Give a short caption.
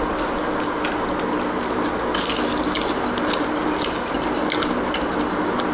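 Eating sounds: a person chewing a meal of rice and chicken curry, with many short, sharp mouth clicks scattered throughout, over a steady hum.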